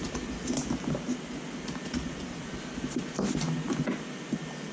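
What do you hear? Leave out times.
Irregular small clicks and light knocks of hard plastic and metal parts being handled and fitted while an RC rock crawler wheel is assembled by hand.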